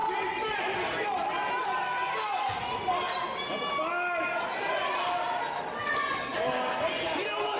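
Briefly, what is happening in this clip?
Basketball being dribbled on a gym's hardwood floor amid the steady chatter and calls of spectators.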